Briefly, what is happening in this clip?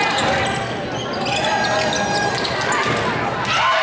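Volleyball being bounced and hit in a gymnasium, with sharp thuds and short sneaker squeaks on the hardwood court, under the voices of players and spectators.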